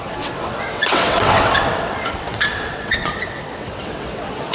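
Badminton rackets striking a shuttlecock in a fast men's doubles exchange: a quick series of sharp, crisp hits at uneven spacing, with the loudest about a second in and again near the end.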